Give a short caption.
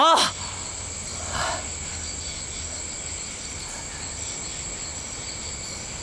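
Insects keep up a steady high-pitched drone in woodland.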